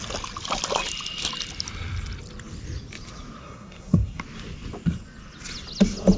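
Light water splashing and dripping, with small crackling clicks early on and four dull knocks in the second half.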